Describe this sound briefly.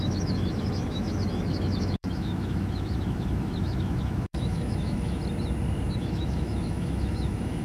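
Outdoor ambience: a steady low rumble with many small birds chirping throughout.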